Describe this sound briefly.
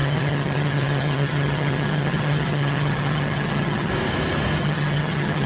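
A steady low mechanical hum, unchanging throughout, over an even rushing noise of fast-flowing river water.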